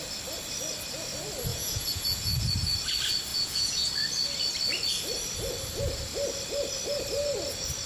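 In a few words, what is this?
hoots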